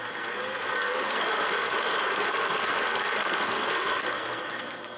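Film projector running: a fast, even mechanical clatter over a hiss, swelling in over the first couple of seconds and fading out near the end.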